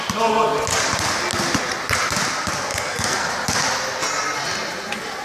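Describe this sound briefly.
Several basketballs being dribbled on an indoor court floor: irregular, overlapping bounces in a large hall.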